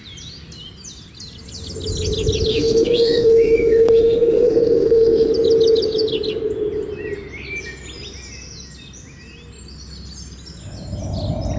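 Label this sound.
birds and wind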